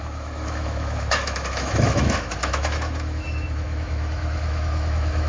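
LoCost kit car's Vauxhall red-top four-cylinder engine running at a low, steady idle as the car is driven slowly up onto a trailer. About one and a half to two and a half seconds in there is a quick run of clanks and rattles as the wheels go over the metal ladder ramps.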